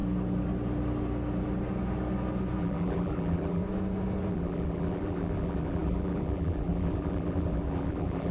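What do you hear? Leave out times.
Daimler Ferret Scout armoured car under way, its Rolls-Royce B60 straight-six petrol engine and drivetrain running steadily with several humming tones.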